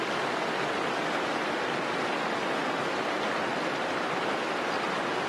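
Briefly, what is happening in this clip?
Shallow river water rushing over rocks in small rapids: a steady, even rush.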